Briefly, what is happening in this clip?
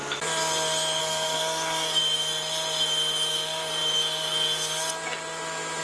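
Circular saw blade of a combination woodworking machine running, ripping a thick wooden plank lengthwise over several passes. A higher whine rises during each cut and drops back between them.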